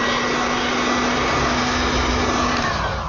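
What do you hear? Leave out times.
Electric heat gun switched on, its fan spinning up with a rising whine into a steady blowing hiss.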